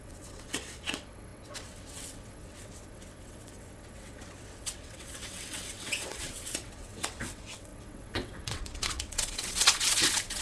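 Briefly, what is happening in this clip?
Scattered knocks and rustles of handling.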